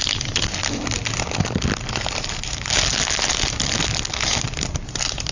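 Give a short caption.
Long acrylic fingernails tapping and clicking rapidly on a carved wooden box.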